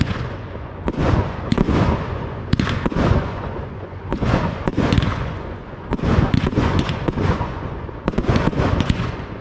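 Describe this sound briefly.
Professional fireworks display.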